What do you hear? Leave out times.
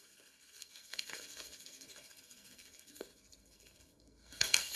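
Seasoning shaken from a packet onto diced potatoes and carrots, a faint soft hiss.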